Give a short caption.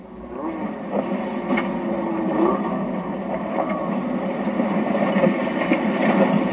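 Snowmobile engine running hard with a buzzy drone and some short rises in revs, muffled as if played back through a television speaker.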